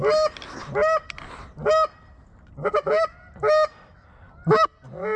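Goose honks, one at a time, about eight of them roughly a second apart. Each starts low and breaks up to a higher note. The last, near the end, is longer and lower.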